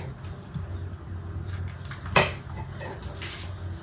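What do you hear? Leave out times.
Knife slicing through a baked pizza on a cutting board: faint scraping with a few light clicks of the blade against the board.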